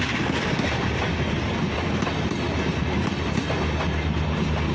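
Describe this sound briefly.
Passenger coaches of the Banalata Express passenger train rolling past close by: a steady rush of wheel and rail noise with a clickety-clack over the rail joints.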